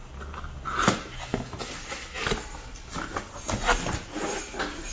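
Hands handling a cardboard box, with scattered light taps, knocks and scrapes as it is turned over and moved about on a hard tabletop.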